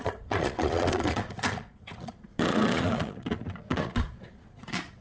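Food processor with ground nuts in its plastic bowl being set back on and run in short bursts: a long spell of clattering grinding, then a shorter one, and a couple of sharp knocks near the end.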